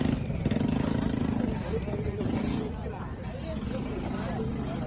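Voices of people talking over a motor vehicle engine that runs with a steady low hum. The engine grows louder in several short stretches.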